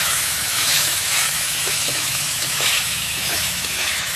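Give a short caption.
Turmeric-marinated chicken pieces sizzling steadily in hot oil in a black cooking pot. A perforated metal ladle turns the pieces, with short scrapes against the pot.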